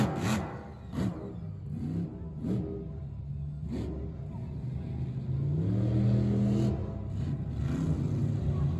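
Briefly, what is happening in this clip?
Monster truck engine revving hard again and again.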